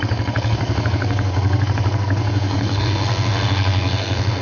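ATV engine idling steadily nearby with an even low pulse.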